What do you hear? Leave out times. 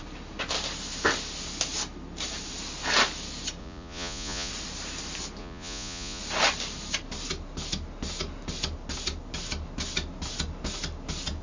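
French-polishing pad of cotton-wrapped wool, charged with shellac, rubbed over the wooden top of a chest of drawers.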